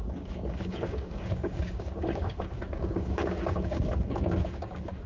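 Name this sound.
crabs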